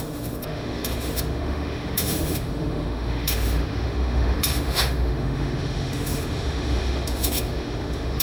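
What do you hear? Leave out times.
Two metal spoons clicking and scraping against each other as salsa is scooped and pushed off onto tortilla chip cups.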